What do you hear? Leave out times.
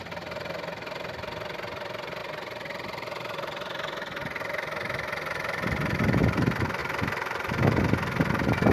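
Volkswagen 1.2 TSI petrol engine idling.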